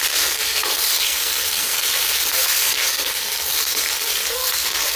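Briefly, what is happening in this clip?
Onion and garlic sizzling in hot oil in a karahi, stirred with a metal ladle that now and then clicks and scrapes against the pan. This is the tadka (tempering of cumin, fenugreek seeds and curry leaves) being fried for kadhi.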